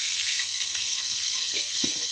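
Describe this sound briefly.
Sliced onions frying in hot oil, a steady sizzle.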